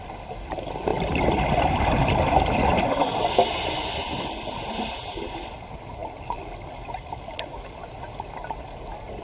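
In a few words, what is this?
scuba bubbles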